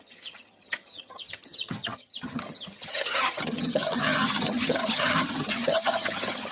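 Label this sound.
pouring water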